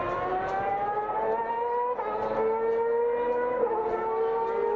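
A 2012 Formula One car's 2.4-litre V8 accelerating hard. Its high-pitched note climbs steadily through the revs, with two quick upshifts about two and four seconds in.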